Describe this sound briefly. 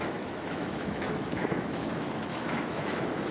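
A stream of passengers walking down a ferry gangway ramp: many footsteps and rolling luggage wheels blend into a continuous rumble scattered with clicks and knocks.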